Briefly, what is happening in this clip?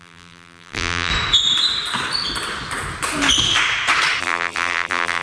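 Near quiet.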